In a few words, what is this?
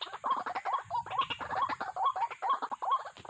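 waterhen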